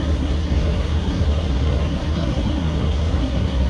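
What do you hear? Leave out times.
Steady, loud cockpit noise of an airliner in flight, mostly deep air and engine rumble, with no change in level.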